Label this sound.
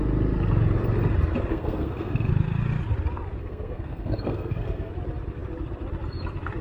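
motorcycle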